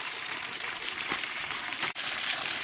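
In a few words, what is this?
water tap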